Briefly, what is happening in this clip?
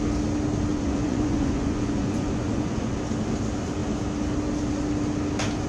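Steady drone of a small tanker under way at sea: a constant low machinery hum under an even rushing noise of wind and sea, with no break or change.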